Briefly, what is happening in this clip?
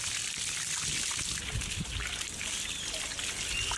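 Water poured in a steady stream over raw chicken pieces in a large metal plate, splashing and trickling as the pieces are washed by hand.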